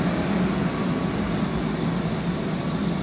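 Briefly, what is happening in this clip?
Electric commuter train at a station.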